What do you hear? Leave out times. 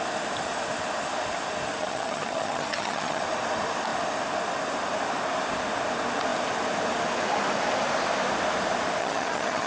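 Steady mechanical drone of machinery running.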